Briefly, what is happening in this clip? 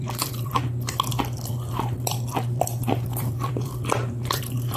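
Close-miked crunching and chewing as someone bites into brittle flat white sticks: a constant run of sharp crunches, over a steady low hum.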